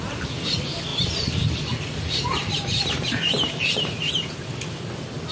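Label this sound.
bird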